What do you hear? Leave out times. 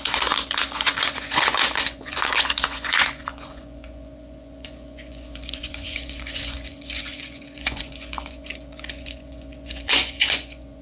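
Thin plastic piping bags crinkling as they are squeezed and shaken, with plastic beads spilling out of them into a bowl.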